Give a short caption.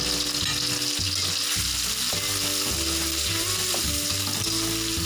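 Sliced sausage sizzling in hot oil with garlic and bird's-eye chillies in a wok, with the hiss of frying running throughout. A metal spatula stirs the pieces, giving a few short clicks against the wok.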